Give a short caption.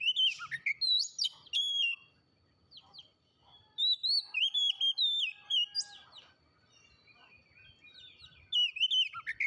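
Oriental magpie-robin singing in full voice.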